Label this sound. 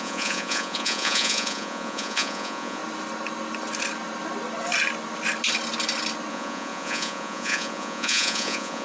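angle grinder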